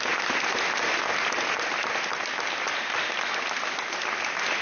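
Audience applauding, a dense patter of many hands clapping that slowly thins out.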